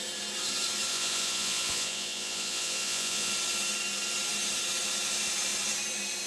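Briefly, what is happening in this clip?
Band saw running and cutting through a thick wooden block: a steady, loud whir with a high whine, dipping briefly a few times as the block is fed along the curve.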